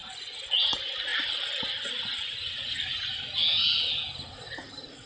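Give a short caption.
Outdoor ambience of insects chirping.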